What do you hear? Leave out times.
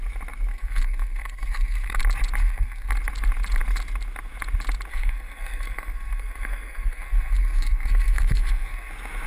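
Mountain bike riding fast down a dry dirt trail, heard through a body-mounted camera: wind rumbling on the microphone over tyre noise on loose dirt, with frequent rattles and knocks as the bike goes over bumps.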